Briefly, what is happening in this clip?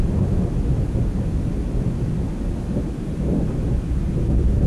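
Long rolling rumble of thunder.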